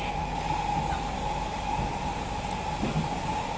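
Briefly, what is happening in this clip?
SMRT C151B metro train heard from inside the carriage as it pulls away.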